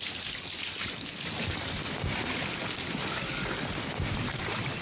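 Water trickling and splashing, with a few faint low knocks.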